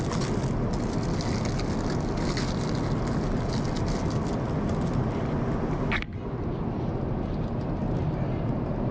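Steady roar of an Airbus A350 airliner's cabin in flight, with faint small clicks and rustles over it. A little past halfway these drop away suddenly and the roar carries on.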